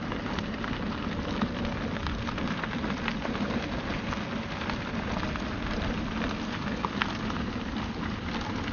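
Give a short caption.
A scooter rolling over a bumpy crushed-stone path.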